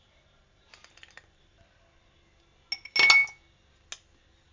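An ice cube dropped into an empty drinking glass: one sharp clink with a brief ringing of the glass about three seconds in, after a few light taps, and a smaller tick about a second later.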